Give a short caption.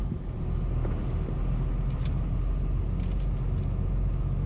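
Heavy goods truck's engine running as the truck pulls away and drives slowly, heard from inside the cab: a steady low hum and rumble.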